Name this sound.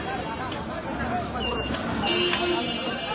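vehicle horn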